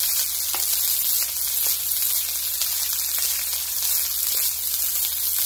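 Day-old long-grain white rice frying in a wok, a steady sizzle, with a wooden spoon scraping and lightly knocking as the rice is stirred.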